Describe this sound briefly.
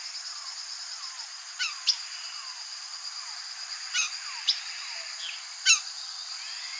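Crimson-fronted cardinal (Xingu cardinal) calling: scattered short chirping notes.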